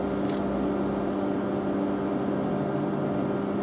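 Steady room hum: a constant low drone made of a few held tones under a faint hiss, with one faint click about half a second in.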